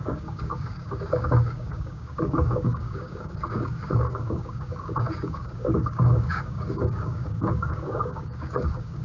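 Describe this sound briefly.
A boat on the water: a steady low rumble with frequent irregular knocks and splashes.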